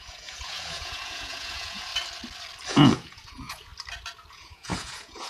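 Biting into and chewing a crispy fried egg roll: wet mouth sounds and small crunches, loudest about two and a half seconds in, over a steady faint hiss.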